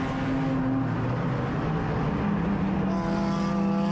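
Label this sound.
race car engine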